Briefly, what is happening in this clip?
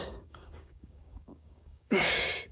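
A man breathing hard through a set of push-ups.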